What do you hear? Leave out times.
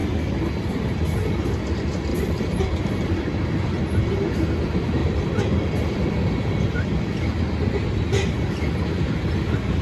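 Freight train tank cars rolling past on steel wheels: a steady low rumble of wheels on rail.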